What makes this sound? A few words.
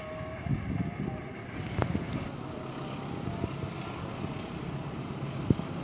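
train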